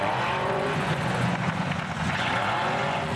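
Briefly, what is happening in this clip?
Demolition derby cars' engines running loud in the arena, revving up and down several times in overlapping rising and falling surges.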